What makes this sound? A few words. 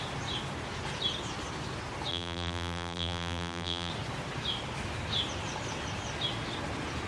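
bird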